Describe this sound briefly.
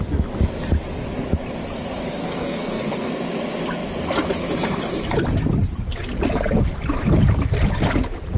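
Wind buffeting the microphone on an open boat.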